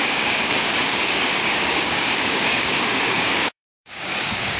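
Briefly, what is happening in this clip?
Waterfall and rapids rushing over rocks, a steady, even roar of water.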